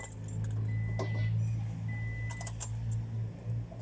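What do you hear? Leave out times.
Toyota Hiace Commuter Deluxe diesel engine running just after starting on a freshly fitted battery.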